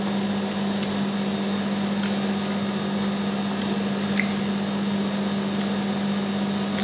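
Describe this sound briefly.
Mukbang eating sounds: a person chewing sticky honey-garlic fried chicken and picking at it with the fingers, heard as scattered sharp clicks and smacks over a steady hum.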